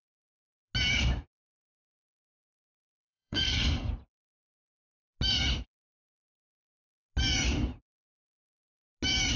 Sound effects > Animals
A blue jay calling and crying with some birds at some takes.